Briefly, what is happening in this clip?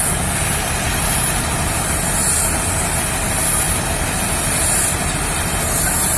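John Deere 5310 tractor's three-cylinder diesel engine running steadily under load, powering a tractor-mounted Dashmesh combine harvester as it cuts and threshes paddy.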